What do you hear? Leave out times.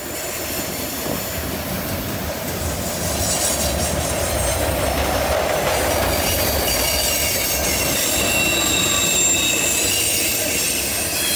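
Freight train cars rolling past on a curve: the steel wheels squeal against the rail in several high, shifting tones that come and go, over a steady rumble of the wheels on the track.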